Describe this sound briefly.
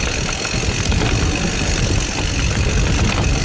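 Mountain bike descending a rocky dirt singletrack: tyres rolling and crunching over dirt and loose stones, with the bike rattling and knocking over bumps and rocks above a continuous low rumble.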